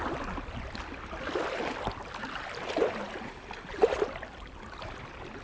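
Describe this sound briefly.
Water running and gurgling, an irregular splashing trickle that rises and falls in level.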